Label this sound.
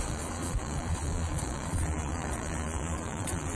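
hose spray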